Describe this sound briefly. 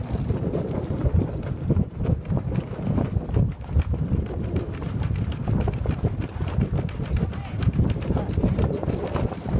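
Strong wind buffeting the microphone on a sailing yacht's deck, with a slack sail flapping in the wind and giving irregular knocks.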